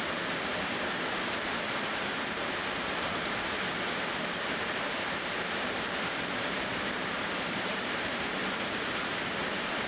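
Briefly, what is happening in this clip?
A waterfall plunging into a rocky pool, a loud, steady rush of falling water.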